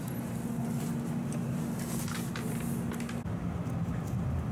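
Steady low rumble inside a Tokaido Shinkansen passenger car, with a steady hum that stops about three and a half seconds in, and a few light clicks.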